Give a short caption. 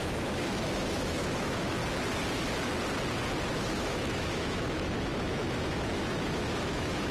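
RS-25 liquid-hydrogen/liquid-oxygen rocket engine (flight engine E2063) firing at full run in a static hot-fire test: a steady, loud rush of exhaust noise.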